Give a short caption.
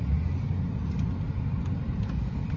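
Steady low rumble of a car driving, heard from inside the cabin.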